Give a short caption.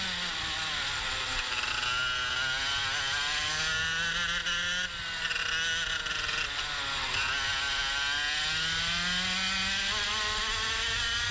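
IAME two-stroke kart engine at race pace, heard close up from the kart, its pitch climbing on the straights and dropping back when the driver lifts for the corners, several times over.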